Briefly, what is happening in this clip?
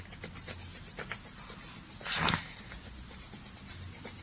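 Coloured pencil hatching back and forth on paper: a faint, dry scratching in runs of rapid strokes, broken by four sharper knocks.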